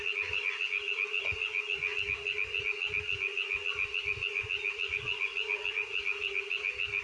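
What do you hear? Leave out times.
Frogs calling.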